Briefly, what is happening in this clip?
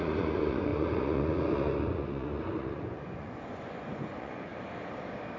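Gulfstream G650 jet engines running at high power.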